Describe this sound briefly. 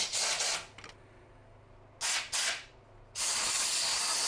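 Compressed air from an air hose blowing out grime around the spark plugs. It starts as a quick run of short puffs.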